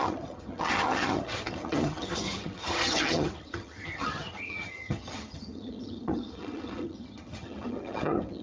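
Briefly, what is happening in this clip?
A hand tool scraping and rubbing on wood in a run of irregular strokes, with a few sharp knocks.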